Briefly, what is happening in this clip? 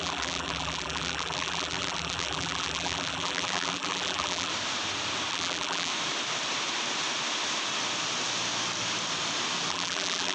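Heavy rain pouring onto a wet road and paving: a steady, dense hiss.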